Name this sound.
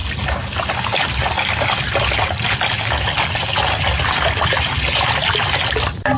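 water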